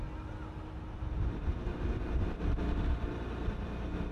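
Fishing boat's engine running with a steady low drone, getting a little louder about one and a half seconds in.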